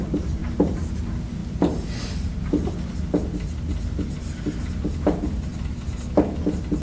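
Dry-erase marker writing on a whiteboard: short, irregular taps and strokes over a steady low room hum.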